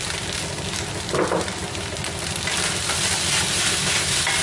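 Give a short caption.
Fried rice sizzling in a frying pan as it is stirred and turned with spatulas, with a steady frying hiss. A few sharp knocks of a spatula against the pan.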